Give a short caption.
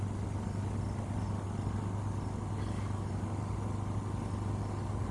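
Engine-driven generator running steadily, a low even hum that does not change.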